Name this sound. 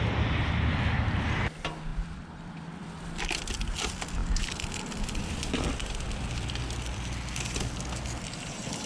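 aluminium foil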